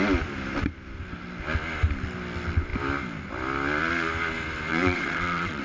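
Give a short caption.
250cc motocross bike's engine revving hard and dropping back over and over as the throttle is opened and closed around the track, with scattered sharp knocks from the bike over bumps and landings.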